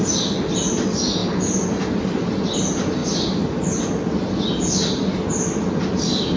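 A small bird chirping faintly and repeatedly: short high calls, about two a second, each dropping in pitch. Under it runs a faint steady low hum.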